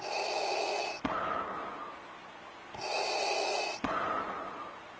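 Darth Vader's mechanical respirator breathing: two slow, identical breath cycles, each a hissing inhale followed by a hissing exhale.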